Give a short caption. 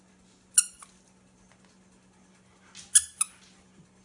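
Green plush squeaky toy squeezed by hand, giving short, high squeaks.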